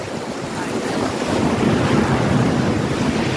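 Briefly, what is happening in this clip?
Sea waves breaking and washing up a pebble beach, with wind buffeting the microphone.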